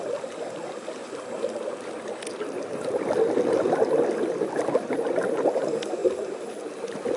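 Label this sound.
scuba bubbles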